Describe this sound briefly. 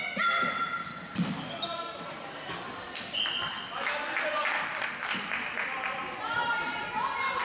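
Floorball game in an echoing sports hall: players' voices calling out over many scattered clicks and knocks from sticks, ball and feet on the court.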